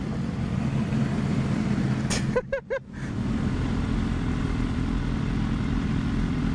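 BMW S1000RR sportbike's inline-four engine running steadily, heard from the rider's helmet, with a brief dropout and a short chirping transition sound about two and a half seconds in; afterwards the engine keeps running with road noise as the bike creeps along in slow traffic.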